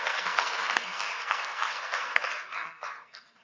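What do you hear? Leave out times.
Audience applauding.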